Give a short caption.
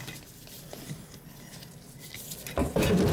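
Metal clinks and rattles from handling the sheet-metal electrical junction box and wiring under a dishwasher, with scattered sharp clicks.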